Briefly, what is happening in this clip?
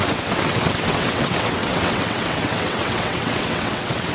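Loud, steady rushing noise that covers all pitches evenly, with no clear tone or rhythm.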